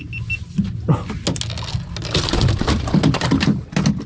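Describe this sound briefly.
Netted fish brought aboard and flopping on a fiberglass boat deck, with the landing net and jig clattering.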